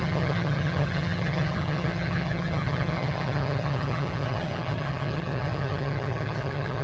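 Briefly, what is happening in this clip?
Massey Ferguson compact tractor's diesel engine running steadily as it works with its front loader, the engine note shifting a few times.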